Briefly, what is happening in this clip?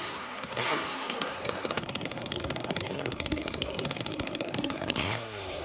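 Homelite XL two-stroke chainsaw engine running without its bar and chain on a test run after a carburetor rebuild.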